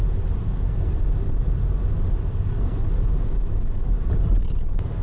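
Steady low rumble of a car's engine and road noise heard from inside the moving car's cabin.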